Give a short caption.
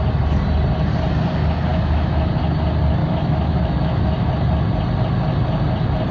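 Scania L94UB Wright Solar bus's diesel engine running steadily at low revs, heard from inside the passenger saloon.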